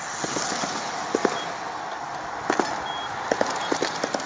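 Road bikes rolling past with a rush of tyre and wind noise. Their tyres bump over a timing mat in quick pairs of clicks as the front and then the rear wheel crosses, and there are a few short high beeps.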